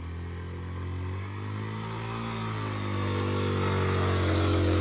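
Motorcycle engine working under load on a muddy track, its revs dipping and then rising, growing louder toward the end.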